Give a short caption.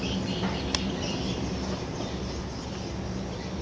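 Riverside ambience: a steady low drone from a passing cargo ship, under continual high chirping of birds and insects.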